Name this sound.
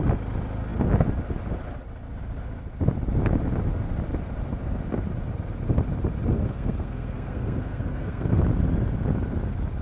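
motorcycle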